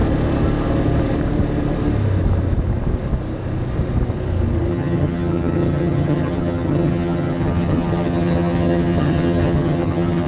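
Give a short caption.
ATV engine running as it rides a dirt trail.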